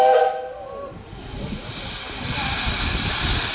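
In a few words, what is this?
steam locomotive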